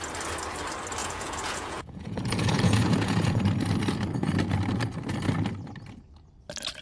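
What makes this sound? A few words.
wet concrete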